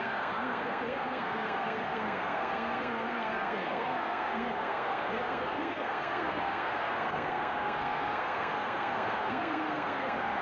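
Large arena crowd at a boxing match shouting and cheering, many voices overlapping in a steady din that does not let up.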